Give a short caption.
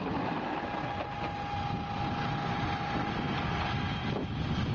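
Small self-built narrow-gauge rail vehicle running along the track.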